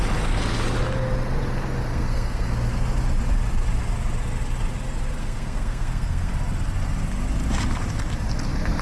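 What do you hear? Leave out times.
Passenger cars and an SUV driving slowly past at close range, engines running at low speed with tyre noise.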